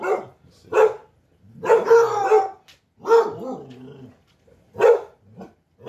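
A hound dog barking and baying in separate bursts: a short bark about a second in, two longer drawn-out bays in the middle, and another short bark near the end.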